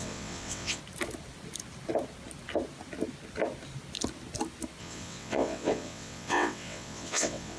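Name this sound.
detergent pod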